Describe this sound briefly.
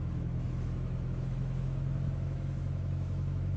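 Boat engine on a Bangkok river boat.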